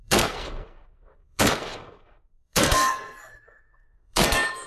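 Robinson Armament M96 Expeditionary Rifle, a 5.56 mm semi-automatic Stoner 63 reproduction, fired five times at a steady pace of about one shot a second. Hit steel targets ring with a clear metallic tone after several of the shots.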